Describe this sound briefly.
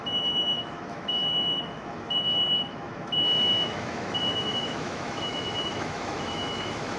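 Door-closing warning beeper on a Hyundai Rotem HRCS2 electric train.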